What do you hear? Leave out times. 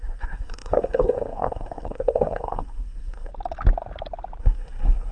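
Lake water heard through a camera held underwater: muffled gurgling and sloshing over a low rumble.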